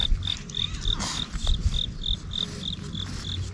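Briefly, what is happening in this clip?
Stray cats meowing.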